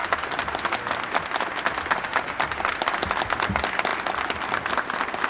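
A large audience applauding steadily, the dense clatter of many hands clapping at once.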